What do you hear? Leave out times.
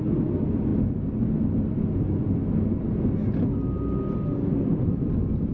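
Caterpillar D5K2 crawler dozer at work, its four-cylinder Cat C4.4 diesel running steadily under load as it pushes dirt.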